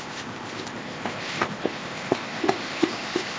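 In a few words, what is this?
knife chopping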